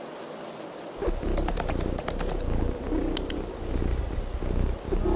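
A cat purring, a low steady rumble that starts about a second in. A quick run of sharp clicks comes about two seconds in, with one more click a moment later.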